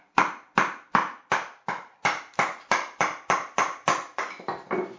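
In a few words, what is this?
mallet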